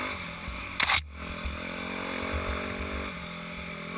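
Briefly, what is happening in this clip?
Dirt bike engine revving up and down as it is ridden over a rough, rocky trail, with knocks and rattles from the bike and wind rumble on the on-board microphone.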